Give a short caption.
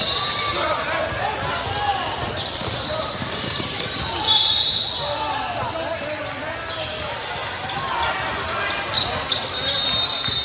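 Basketball game sounds: a ball dribbling on the court, short high sneaker squeaks now and then, and the voices of players and spectators calling out.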